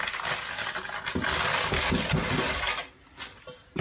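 Clear plastic bag rustling and crinkling as it is opened by hand, louder about halfway, with a few light clinks and knocks as a metal wall bracket and small parts are taken out.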